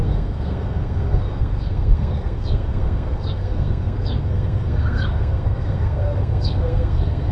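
A bird calls over and over with short high chirps, about one a second, over a steady low rumble.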